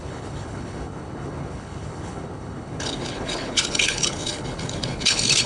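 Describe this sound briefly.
Workshop sounds: scattered knocks and clinks of tools and metal being handled.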